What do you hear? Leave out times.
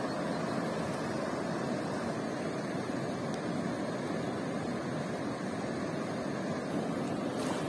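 Steady rushing of a swollen river pouring over a weir.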